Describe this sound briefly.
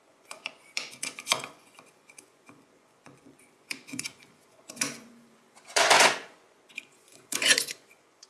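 Steel parts of a Stgw. 57 trigger housing clicking and clinking as they are handled and worked loose in a vise: irregular sharp metallic clicks and knocks.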